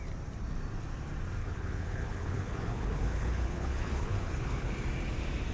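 Street traffic on a wide multi-lane road: a steady low rumble of passing vehicles that swells slightly partway through.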